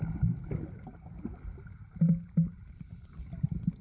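Muffled sound of water moving around a camera held under the sea: an irregular low rumble and sloshing, with two louder dull thumps a little past halfway and a faint steady whine above.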